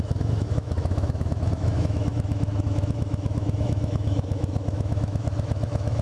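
Harley-Davidson Dyna Super Glide Custom's air-cooled V-twin idling with aftermarket sport exhaust tips, a steady pulsing beat, picked up by a microphone inside the rider's helmet.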